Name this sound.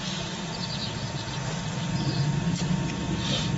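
bird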